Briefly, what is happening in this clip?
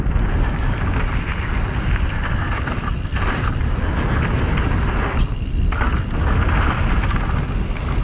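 Wind buffeting the microphone and tyres rumbling over a dirt trail as a mountain bike rides downhill at speed: a steady loud rushing noise that dips briefly several times.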